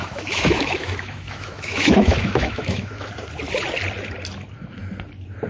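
Kayak paddle strokes splashing and dripping in the water, with a thump about two seconds in; the splashing grows quieter near the end.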